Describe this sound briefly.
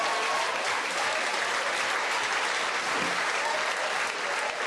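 Live audience applauding steadily.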